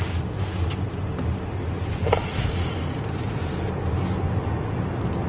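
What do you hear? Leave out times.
Car driving along a city street, heard from inside the cabin: a steady low engine and road rumble, with a few faint knocks.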